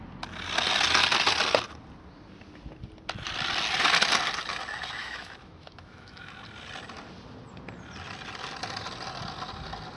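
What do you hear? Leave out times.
Cheap battery-powered RC toy truck driving in short spurts.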